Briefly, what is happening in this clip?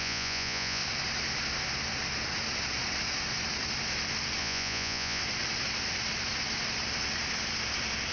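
Ferry's engine running with a steady low drone under a loud, even rush of water and broken lake ice sliding along the hull as the boat pushes through the ice.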